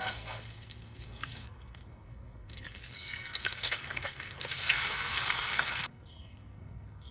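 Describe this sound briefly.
Ribeye steaks sizzling on a charcoal grill grate, with a few sharp clicks and knocks as metal tongs turn them.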